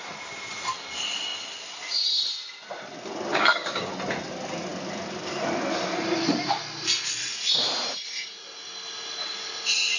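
Metal lathe turning a metal disc: cutting noise with scattered clicks and short high whines, louder in the middle.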